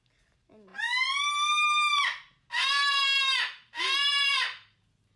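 Pet parrot screaming: loud, long, shrill calls, three in a row each about a second long, with a fourth starting near the end.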